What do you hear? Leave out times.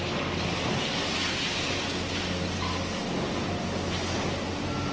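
Diesel engines of hydraulic excavators running with a steady low drone while they work a pile of demolition rubble.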